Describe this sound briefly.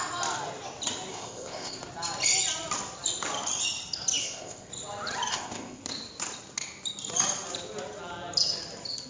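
Badminton shadow footwork on a hard indoor court floor: quick footsteps, lunge stamps and shoe squeaks in an irregular, rapid series, echoing in a large hall.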